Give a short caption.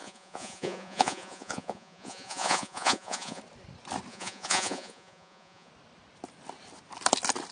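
Loose bark being pried and torn off a beetle-riddled fallen log by hand.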